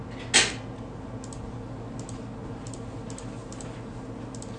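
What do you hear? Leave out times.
Light clicking of a computer mouse and keyboard: a scatter of faint short ticks over a steady low hum.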